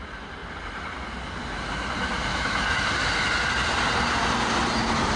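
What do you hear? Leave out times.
A JR East Takasaki Line electric commuter train passing.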